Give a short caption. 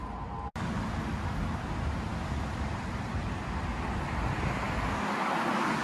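Steady city street traffic noise from road vehicles.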